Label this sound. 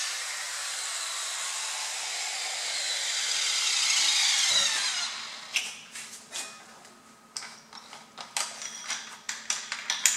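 angle grinder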